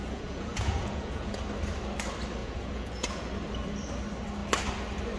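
A badminton rally: sharp racket-on-shuttlecock hits, about six, roughly a second apart, the loudest coming with a low thump about half a second in. A steady low hum runs beneath.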